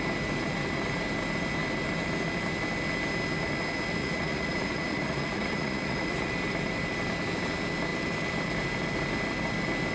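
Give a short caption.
News helicopter's engine and rotor drone, heard from inside the aircraft: a steady noise with a constant high tone over it.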